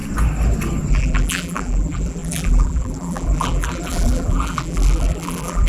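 A person chewing a mouthful of chicken fried rice close to the microphone, a run of low chewing thumps with scattered small clicks, along with the soft squish of rice being worked by hand.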